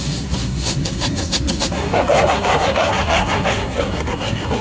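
Gloved hand working a cotton pad soaked in de-yellowing solution against a sneaker. First comes a run of quick, short rubbing strokes, then a longer, denser scrub about two seconds in.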